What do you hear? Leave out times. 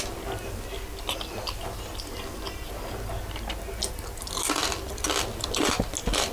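Close chewing and crunching of crispy lechon kawali, deep-fried pork belly with crackling skin.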